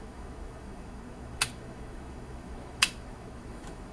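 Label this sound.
click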